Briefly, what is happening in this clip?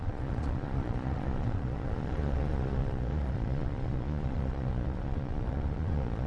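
Steady road and drivetrain noise heard inside the cab of a 2010 Ford E-350 cutaway van cruising at highway speed: a continuous low rumble of tyres and engine.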